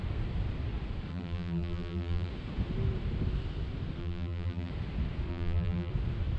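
Wind buffeting a camera microphone in paraglider flight: a loud, steady, low rush that swells and eases in gusts, with a faint wavering tone underneath a few times.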